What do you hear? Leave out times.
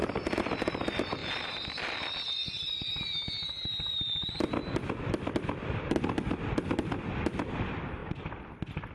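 SQS19116 mixed-size fireworks cake firing a rapid, continuous barrage of shots and crackling bursts.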